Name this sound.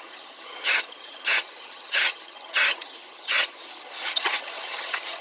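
spray paint can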